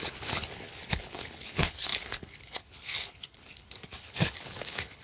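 Dry leaf litter crackling and rustling as a gloved hand digs through it and pulls a mushroom out of the soil: irregular crisp crackles, busiest at the start and thinning out.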